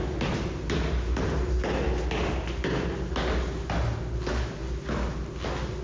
Sound effects > Human sounds and actions
Walking Down Apartment Staircase
Recording of person walking down apartment building staircase (and back up). Recorded August 31, 2025.
apartment, footsteps, staircase